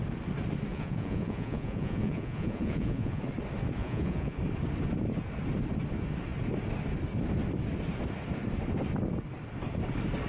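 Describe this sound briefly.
Pak Business Express passenger train running at speed, heard from the open doorway of a coach: a steady rumble of wheels on the rails with irregular clacks as they pass over rail joints.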